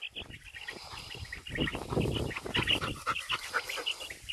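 Hunting dog panting as it moves through dry grass, with faint bird chirps throughout.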